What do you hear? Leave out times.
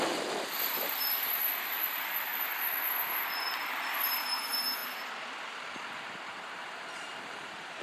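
UPS step-van delivery truck driving past and pulling away, its engine and tyre noise fading into steady street traffic noise.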